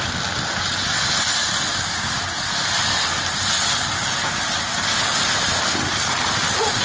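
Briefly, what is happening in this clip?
Open wood fire crackling under a wok of nettle leaves that sizzle in the heat: a steady hiss with scattered sharp pops.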